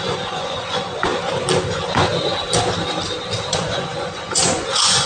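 Close-up mukbang eating sounds: someone eating rice by hand, with a few sharp mouth clicks and smacks, then two louder noisy smacking bursts near the end.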